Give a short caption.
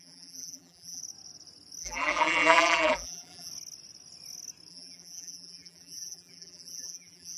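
Crickets chirping in fast, even pulses.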